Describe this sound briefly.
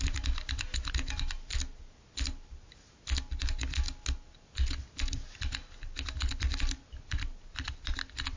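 Typing on a Cherry MX mechanical keyboard: rapid runs of sharp key clicks with a low clack as each key bottoms out. The runs are broken by short pauses.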